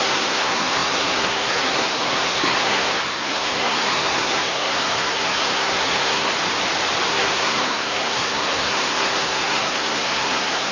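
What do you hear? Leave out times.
A mountain stream and waterfall give a steady rush of water over rocks.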